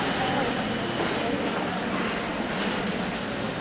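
Steady, rumbling background noise of an indoor ice-rink hall, with faint murmuring voices of spectators.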